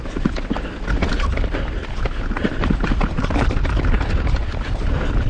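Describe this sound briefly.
Mountain bike clattering over a rough, muddy trail: rapid, irregular knocks and rattles from the bike and tyres over a low rumble of wind on the microphone.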